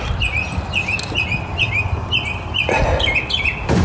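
A small bird chirping: short, hooked chirps repeated about two or three times a second over a low steady hum, with a brief knock about three seconds in.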